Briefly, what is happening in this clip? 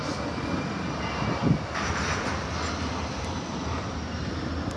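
Freight train standing in a yard with its diesel locomotives idling: a steady low engine drone.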